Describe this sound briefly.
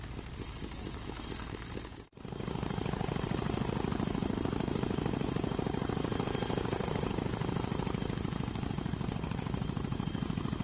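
CH-46E Sea Knight tandem-rotor helicopter running with its rotors turning: a steady, rapid blade chop with a thin high whine.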